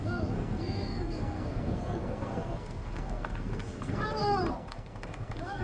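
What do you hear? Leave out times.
A tour boat's engine running with a steady low rumble, with wind on the microphone and indistinct passenger voices.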